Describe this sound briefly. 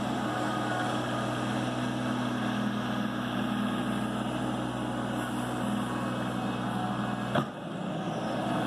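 Kubota B2650 compact tractor's three-cylinder diesel engine running steadily as the tractor plows and scrapes snow along the road.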